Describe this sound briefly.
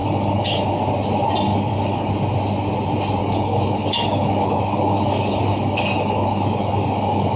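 Italclean Liberty 200 dry-cleaning machine running: a steady mechanical hum with a few sharp metallic clinks.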